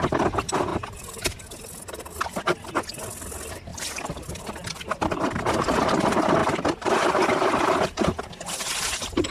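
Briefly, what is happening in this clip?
Toothbrush scrubbing a painted metal part in a plastic basin of caustic soda solution.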